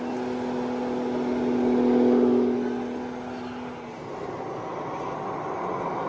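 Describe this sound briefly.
Scale RC truck's sound module playing a diesel engine sound.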